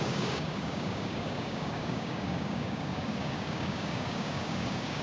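Mountain waterfall: water pouring down a smooth rock chute in a loud, steady rush. The hiss thins a little about half a second in.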